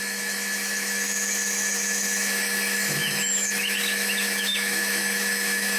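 Small electric motor of a toy tractor running steadily with a constant whine, driving a miniature hand pump's flywheel through a rubber belt.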